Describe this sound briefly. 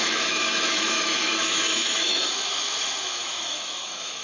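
Handheld electric angle grinder running at full speed with a steady motor whine.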